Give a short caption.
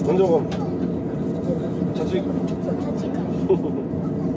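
Steady interior hum of a JR East E231-series commuter train heard from inside the carriage as it pulls slowly along a station platform, with a few short bursts of low voices.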